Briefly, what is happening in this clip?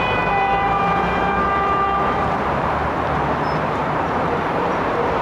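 Busy city street traffic noise.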